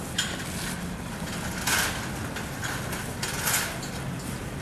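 Snowy city street ambience: a low steady hum under three short, sharp clattering knocks, the loudest about two seconds in.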